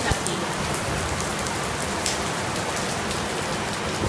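Heavy monsoon rain pouring steadily, heard as a dense, even hiss.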